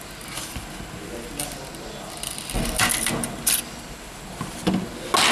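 Light clicks and taps of a smartphone display module and a metal pick being handled, with a cluster of clicks about three seconds in, then a short, louder scrape or rustle near the end.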